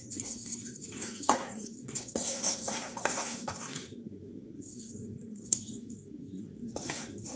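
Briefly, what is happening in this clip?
Wooden spatulas scooping thick fish masala sauce out of a frying pan and dropping it onto rice in a pot.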